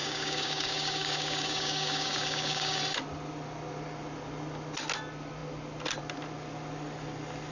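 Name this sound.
cassette recorder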